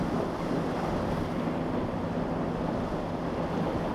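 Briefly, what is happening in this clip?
Rough surf surging and breaking.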